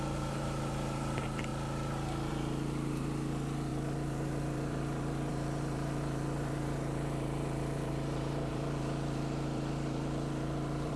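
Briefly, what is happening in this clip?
Westinghouse iGen 4500 DF dual-fuel inverter generator running steadily on propane close by.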